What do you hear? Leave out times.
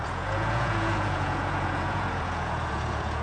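Kubota M6040SU tractor's diesel engine running steadily, plowing.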